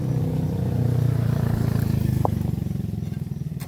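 Engine of a passing motor vehicle: a steady low hum that grows louder to a peak about halfway through, then fades away.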